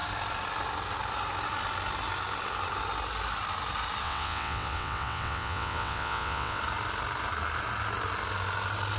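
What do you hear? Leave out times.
Saker cordless grass shear running steadily, its cutting blades clipping grass along the lawn edge.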